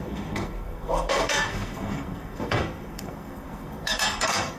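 Dishes and kitchenware being handled on a kitchen counter: a couple of clatters about a second in, a single sharp knock midway, and a quick run of clinks near the end.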